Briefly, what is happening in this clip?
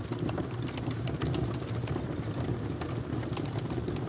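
Steady typing on a laptop keyboard: quick, irregular key clicks with a few louder key strikes, over a steady low hum.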